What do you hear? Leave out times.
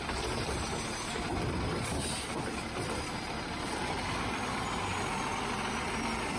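Automated side-loader garbage truck running close by.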